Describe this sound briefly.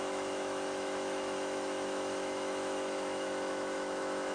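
SGS SC50V twin-cylinder air compressor with a 3 hp motor starting up at its pressure switch and running steadily on its first test run after assembly.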